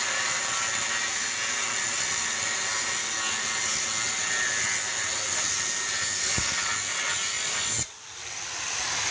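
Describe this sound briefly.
Bosch GWS 060 angle grinder running with its disc ground into a steel angle bar: a loud, steady high-pitched whine and grinding noise.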